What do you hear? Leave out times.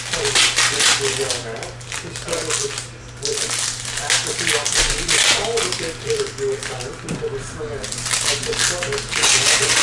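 The sealed box is torn open.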